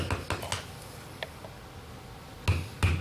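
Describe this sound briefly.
Farrier's steel hand tools working the horseshoe nails in a shod hoof. First come scattered single sharp metal clicks and clinks.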